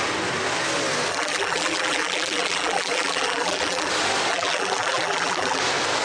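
A field of dirt late model race cars running at speed on a dirt oval. Several V8 engines blend together, rising and falling in pitch as the cars go through the turns and down the straights.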